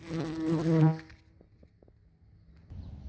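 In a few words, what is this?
bee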